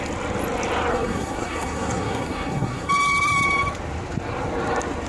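Helicopter flying overhead, its rotor and engine making a steady noise. About three seconds in, a short, steady high tone sounds for under a second.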